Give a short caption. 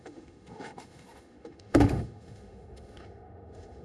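Gear being handled in a small plastic fishing boat: a few light knocks and rustles.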